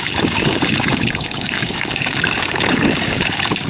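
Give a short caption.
Water trickling and splashing out of the holes of a plastic-bottle fish trap held up out of a canal, draining steadily back into the water below.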